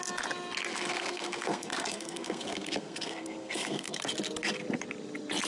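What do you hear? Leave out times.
Metal hand tools clinking and knocking on a workbench as a combination wrench is handled against a plastic blower fan: a quick, irregular run of sharp clicks and taps over a faint steady hum.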